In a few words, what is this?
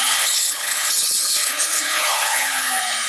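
cut-off tool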